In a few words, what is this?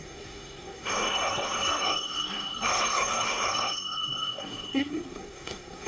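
telephone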